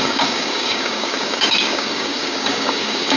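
Mutton keema kebabs deep-frying in hot oil in a steel pot: a steady sizzle. Over it come several sharp clicks of a metal slotted spoon knocking against the steel pot as the kebabs are lifted out.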